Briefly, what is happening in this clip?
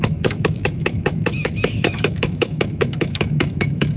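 Homemade straight machete chopping into a stick of wood held upright on a chopping block.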